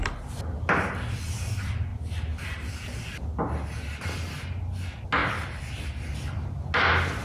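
Chalk scratching on a chalkboard in a series of separate handwriting strokes. The loudest and sharpest stroke comes near the end.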